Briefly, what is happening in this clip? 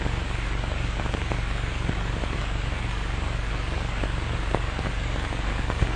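Steady hiss of an old film soundtrack with scattered faint crackles and a low hum underneath.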